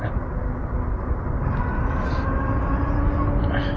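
Super73 RX e-bike's electric motor whining at high speed, several thin steady tones over a constant low rumble of wind on the microphone and road noise.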